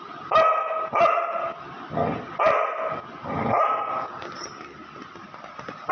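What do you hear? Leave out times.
Labrador puppy barking over and over in short, high barks.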